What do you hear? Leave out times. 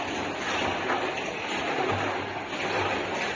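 Automatic bottle filling and capping machine running: a loud, steady mechanical din with bottles moving along its conveyor.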